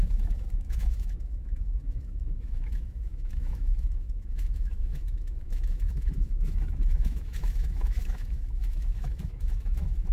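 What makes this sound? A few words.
car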